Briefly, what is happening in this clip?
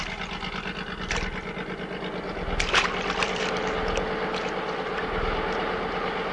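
A boat engine chugging steadily over river water, with a few sharp knocks.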